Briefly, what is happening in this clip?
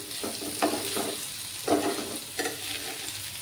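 Potato pancakes sizzling in oil in a nonstick wok, with a spatula scraping and tapping against the pan over and over as they are flipped and pressed.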